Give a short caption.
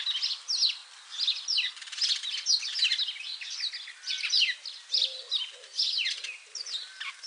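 Several garden songbirds chirping and singing at once, a busy mix of quick high notes and trills.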